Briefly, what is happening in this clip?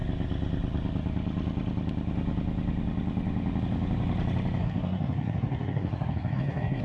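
Two-car diesel railcar set running past.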